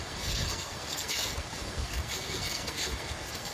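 Steady wind noise, with a handful of irregular louder gusts that carry a low rumble and a rattling hiss.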